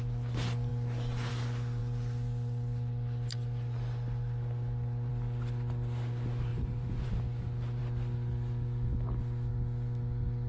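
Steady low electrical hum over the rush of water flowing out below a dam, with a few short splashes in the first two seconds.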